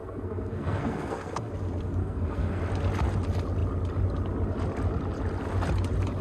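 Boat engine running at idle, a steady low hum, with wind on the microphone and a few brief knocks.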